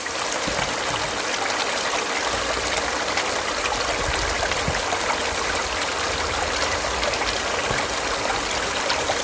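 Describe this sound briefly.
Water from two 1100-gallon pumps rushing steadily down a 6-inch aluminium highbanker sluice over its mats and splashing into the tub below, with three brief louder moments along the way.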